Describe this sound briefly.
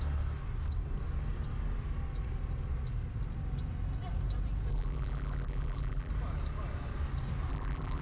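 Car interior noise while driving: a steady low rumble of engine and tyres on the road heard inside the cabin, with scattered faint clicks.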